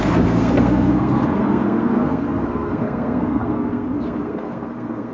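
Audi TT RS Roadster's turbocharged five-cylinder engine driving past, loudest about half a second in, then fading away.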